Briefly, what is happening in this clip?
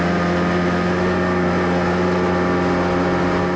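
A motor vehicle engine running steadily.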